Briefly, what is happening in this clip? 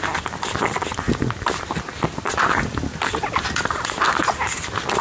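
Two-week-old French bulldog puppies suckling at their mother's teats: a run of quick, irregular wet smacking and clicking sounds.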